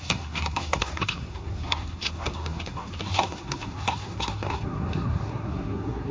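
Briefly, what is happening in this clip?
Several Labrador retrievers playing with hard plastic balls.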